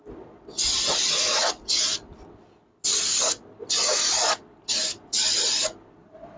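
Aerosol cleaner spray can hissing in six short bursts as it is sprayed onto a new brake rotor. The first burst and the later ones each last about half a second to a second.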